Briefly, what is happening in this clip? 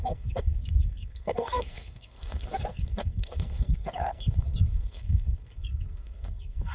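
Domestic chickens.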